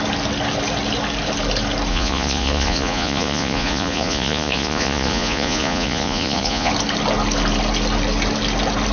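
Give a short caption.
Water pouring steadily from an inflow pipe into a gravel aquaponics grow bed, filling it up to the level where the bell siphon will trigger. A faint steady low hum runs underneath.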